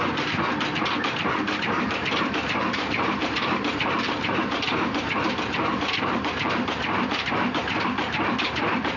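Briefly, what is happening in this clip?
Old Ruston Hornsby horizontal single-cylinder diesel engine running steadily under its big spinning flywheel, with a loud, continuous rapid clatter.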